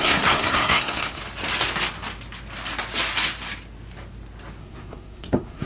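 Sheet of sublimation transfer paper rustling as it is peeled off a freshly heat-pressed T-shirt, for about four seconds. After that, only a few faint handling sounds as the shirt is lifted.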